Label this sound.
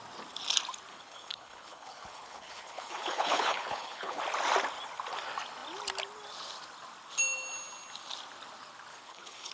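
cow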